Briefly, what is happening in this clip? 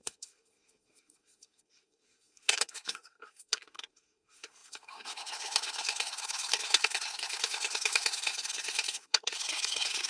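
Hand rasp scraping a wooden axe handle in fast back-and-forth strokes.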